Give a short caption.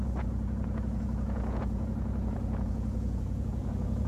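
Fishing boat's engine running steadily at cruising speed, a loud low drone, with water rushing in its wake.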